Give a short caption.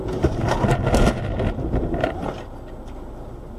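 Car crash heard from inside a car: steady road and engine noise.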